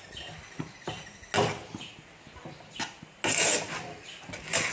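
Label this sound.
spatula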